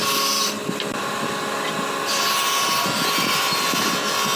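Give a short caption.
A pen scratching along a metal square on rough wood in short strokes that start and stop, over a steady background hum.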